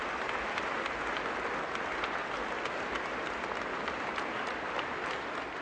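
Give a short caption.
The last piano note dies away.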